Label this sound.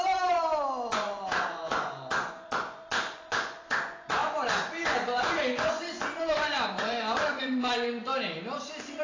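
hand clapping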